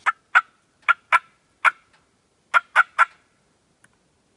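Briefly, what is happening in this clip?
A hunter blowing a hand-held game call to make a turkey answer: four runs of short, sharp, evenly spaced calls, the last and loudest a run of about ten notes.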